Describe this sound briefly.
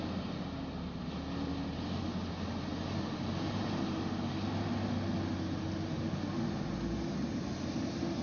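Heavily loaded Volvo tractor unit's diesel engine labouring under a roughly 65-tonne load of precast concrete slabs as it tries to pull through mud, running steadily and slowly climbing in pitch and loudness, with a high whine rising over it.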